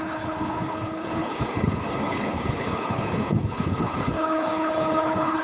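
Diesel or electric train horn sounding in two long blasts, the first ending about a second in, the second starting about four seconds in. Under it, the rumble and irregular clatter of coach wheels running over rail joints, heard from inside the moving coach.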